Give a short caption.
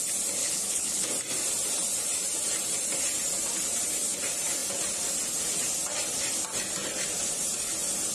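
Minced garlic and onion frying in oil in a steel wok, a steady loud sizzle, with a metal ladle scraping and clinking against the wok as it stirs.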